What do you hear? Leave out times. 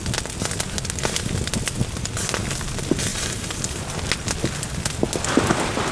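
Open wood fire crackling, with irregular sharp pops scattered over a low steady hiss.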